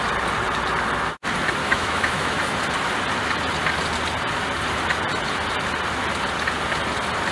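Steady rain falling on a window pane, an even hiss with scattered ticks of single drops. The sound cuts out completely for an instant about one and a half seconds in.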